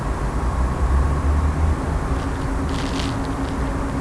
Ulica heroja Jevtiča, Maribor, Slovenia - corners for one minute
one minute for this corner: ulica heroja Jevtiča 4
20 August 2012, ~20:00